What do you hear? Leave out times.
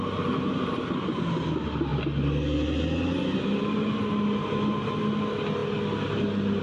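Caterpillar D6R XL crawler bulldozer's diesel engine running hard while it pushes earth.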